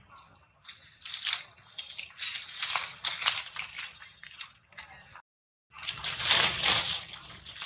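Irregular crackling and rustling of leaves and twigs as a monkey moves and handles them in a tree. The sound cuts out completely for about half a second a little past the middle.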